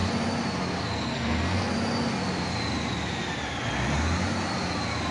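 Scania V8 diesel truck engine blipped sharply on the throttle three times, the turbocharger whine rising with each blip and falling away between them as the turbo builds boost.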